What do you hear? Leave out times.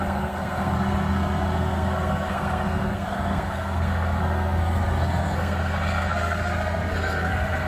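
John Deere 9650STS combine's diesel engine running steadily as the machine drives away, a deep hum with a higher whine over it. It grows gradually fainter as the combine moves off.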